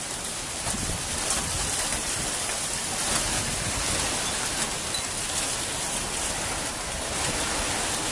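Heavy rain pouring down in a thunderstorm: a steady, dense hiss of drops striking the ground and surfaces.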